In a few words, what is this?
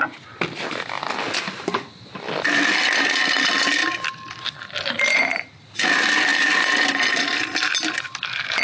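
ice cubes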